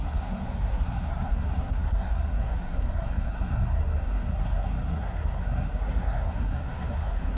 Saint-Pierre-du-Vauvray, France - Boat
A boat is passing by on the Seine river. It's the Excellence Royal, a tourist boat coming from Basel.